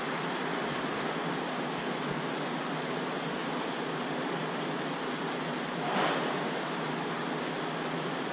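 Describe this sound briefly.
Steady rushing noise with a low hum from a large aquarium's aeration equipment, air bubbling up through the tank.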